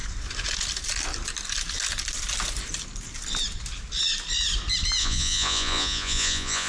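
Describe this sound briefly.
A bird singing a fast run of repeated arching notes, in two bouts.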